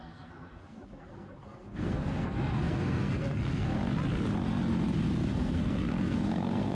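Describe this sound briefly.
KTM motocross bike's engine heard from an onboard camera, revving up and down through the gears under race throttle over wind and track noise.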